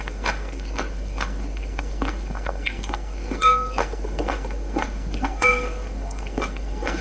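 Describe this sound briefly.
Close-up eating sounds: chewing and crunching.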